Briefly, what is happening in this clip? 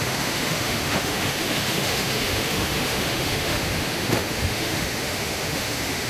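Steady outdoor rushing noise, with wind buffeting the microphone in a low uneven rumble.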